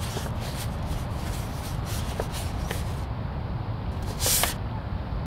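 Soft rustling of paper and packaging as a white box is handled, with a couple of small clicks and one louder, brief rustle about four seconds in, over a low steady hum.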